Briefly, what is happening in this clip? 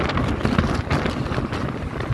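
Wind buffeting the microphone of a camera carried on a moving vehicle, a dense, gusty rumble with road and engine noise beneath it.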